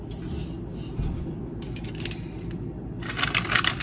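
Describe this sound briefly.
A few light clicks and taps of handling.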